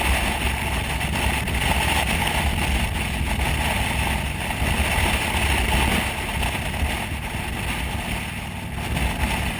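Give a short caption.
Motorcycle cruising at highway speed: steady engine and road noise under heavy wind rush on the microphone.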